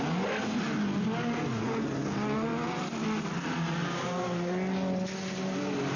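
Several bilcross race cars' engines running together at different pitches, revving up and down through a bend, with tyres skidding.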